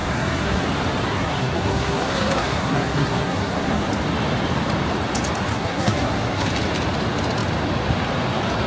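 Steady city traffic noise: an even, low rumble of passing vehicles.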